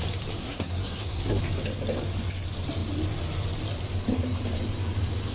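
Spice paste of ground cumin, ginger and chilli powder sizzling steadily in hot oil in a wok, with a steady low hum underneath.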